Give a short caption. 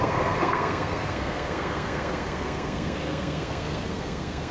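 Ship launch: metallic screeching and rattling from the launching gear as the hull runs off the slipway into the water.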